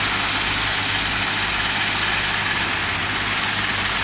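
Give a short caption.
Diesel engines of a Cat 311D LRR compact excavator and a Cat 257B tracked skid steer running steadily while working.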